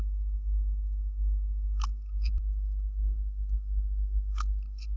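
Low steady hum with a few faint, short clicks: two about two seconds in and two more near the end. The rivet gun itself is not heard.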